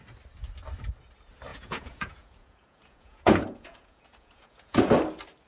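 Split firewood logs being handled and loaded onto a wheelbarrow: a few light wood-on-wood knocks, then two loud clunks, one about halfway through and one near the end.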